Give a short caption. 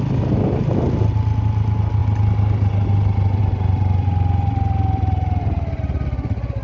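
Motorcycle engine running while riding, its pitch falling and rising with the throttle.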